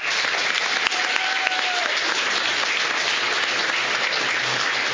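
Audience applauding, the clapping starting abruptly and holding steady.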